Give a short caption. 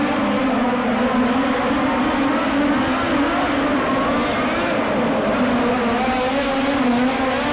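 Two midget race cars' engines running hard around a dirt oval, the pitch rising and falling continuously as they throttle through the turns and down the straights.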